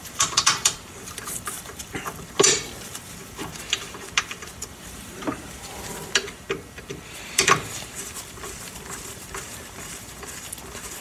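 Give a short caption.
Hand tool clicking and clinking on the carburetor mounting bolts of a small engine as the carburetor is bolted down.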